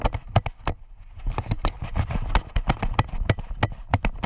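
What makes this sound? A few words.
footsteps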